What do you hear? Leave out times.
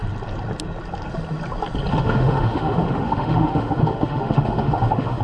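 Scuba diver breathing through a regulator underwater.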